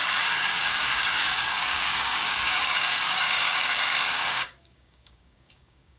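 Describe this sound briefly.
A foamy bath sponge squeezed in a sink of suds, making soft wet squishes.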